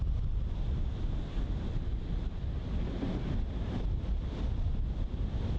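Howling wind buffeting the microphone with a heavy, rough rumble. Under it is the approaching LNER A4 steam locomotive 60009, working as a light engine with no train.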